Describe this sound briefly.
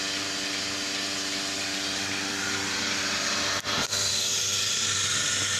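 Milking machine's vacuum pump unit running steadily: a hum of several steady tones over a low pulsing throb.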